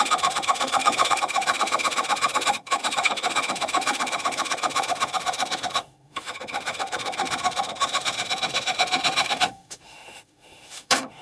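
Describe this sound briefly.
Hand scraper taking quick, repeated roughing strokes across the cast-iron toolpost seat of a lathe topslide, with a ringing tone from the metal.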